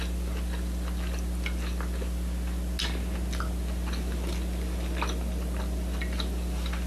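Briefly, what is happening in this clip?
A person chewing king crab meat dipped in butter sauce: soft chewing and mouth sounds close to the microphone, broken by a few sharp clicks.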